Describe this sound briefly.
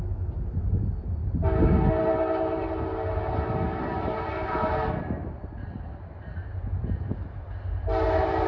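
CSX FP40 diesel locomotive's air horn blowing the grade-crossing signal: two long blasts, a short one.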